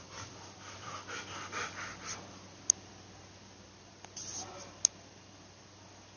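A dog sniffing close by in a quiet room, with faint rustling and two sharp clicks about two seconds apart.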